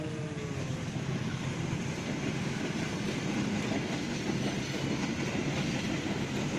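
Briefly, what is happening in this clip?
Passenger train coaches rolling past close by: a steady rumble of steel wheels on the rails with rapid clicking over the joints.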